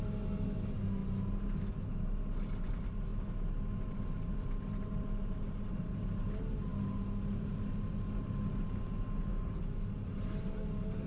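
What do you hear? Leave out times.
JCB 48Z-1 mini excavator's diesel engine running under load, heard from inside the cab. Steady whining tones ride over the engine and shift in pitch now and then as the machine works.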